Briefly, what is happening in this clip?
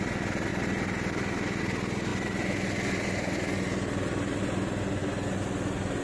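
Ride-on lawn tractor's 12.5 hp engine running steadily under load as its two mower blades cut tall, heavy grass.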